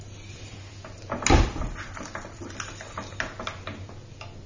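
Ground sabudana (sago) paste being mixed in a bowl: faint stirring with a few light knocks against the bowl, the loudest about one and a half seconds in.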